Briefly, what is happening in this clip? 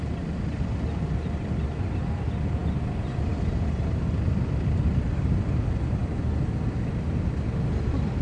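Steady low outdoor rumble.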